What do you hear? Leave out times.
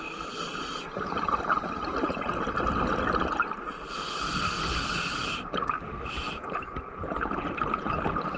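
Scuba diver's breathing heard underwater.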